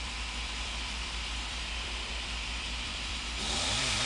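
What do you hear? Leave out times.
Chainsaw cutting through a tree trunk during felling, its engine pitch rising and dipping again and again as it loads up in the cut.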